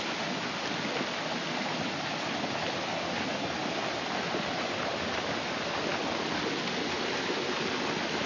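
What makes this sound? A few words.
river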